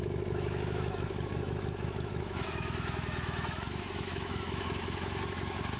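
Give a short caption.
Modified off-road riding lawnmower engines running steadily under load as the mowers crawl over rough trail, the engine pitch rising and falling a little.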